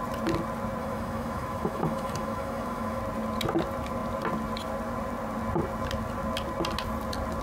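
Soft glycerin soap being cut with a snap-off utility knife blade: about a dozen short, sharp cracks and clicks at irregular intervals, with quiet gaps between them.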